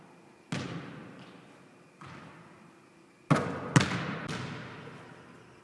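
A basketball bouncing on a hardwood gym floor, each bounce a sharp impact that echoes through the large hall. There are a few spaced bounces, and the two loudest come close together about three and a half seconds in.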